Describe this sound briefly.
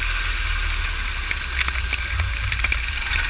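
Kart engine running hard on track, easing off briefly several times during the lap, under a heavy low rumble of wind and rain noise on the onboard camera's microphone.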